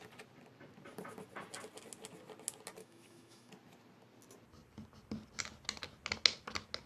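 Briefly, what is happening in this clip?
Knife blade cutting and scraping through a plastic syringe plunger on a wooden cutting board.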